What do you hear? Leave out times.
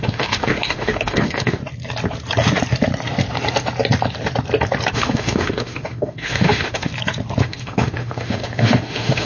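Dogs eating wet slop from a plastic tub: continuous wet slurping and chewing, with many irregular clicks of teeth and muzzle knocking on the plastic.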